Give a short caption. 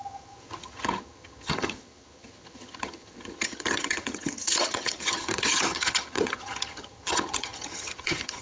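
Cardboard cookie box and plastic packaging being handled and opened.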